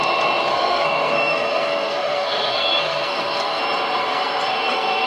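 Recorded Class 57 diesel engine sound from a Coastal DCC sound file on a LokSound decoder, played through the small speakers of a Bachmann OO-gauge model. The engine drone runs steadily under power, with a steady high whine over it.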